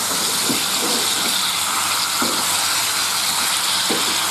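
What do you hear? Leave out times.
Sliced bitter melon sizzling in hot oil as it is stir-fried, with a wooden spatula repeatedly scraping and knocking against the pan.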